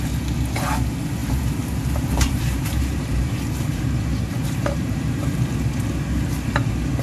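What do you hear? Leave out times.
A wooden spatula stirring and scraping saucy stir-fried food in a nonstick frying pan, with scattered light clicks and scrapes, over a steady low rumble.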